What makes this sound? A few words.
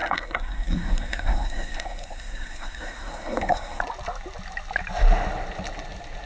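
water splash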